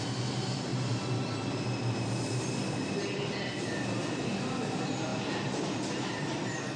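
New York City Subway R142 train pulling out of an underground station and picking up speed: a steady loud rumble of motors and wheels on the rails, with thin high whines and wheel squeal over it.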